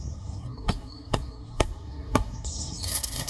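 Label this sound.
beans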